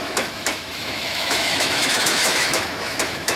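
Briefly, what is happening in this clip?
Loaded covered hopper cars of a freight train rolling past close by, their steel wheels clattering steadily over the rail joints.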